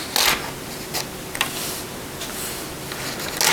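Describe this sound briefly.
Sharp plastic clicks and taps from a Lego model tank being handled and pressed, about ten of them at irregular intervals, with faint handling noise between.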